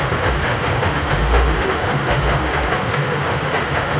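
Steady hiss of heavy rain falling, with a few low rumbles between about one and a half and three seconds in.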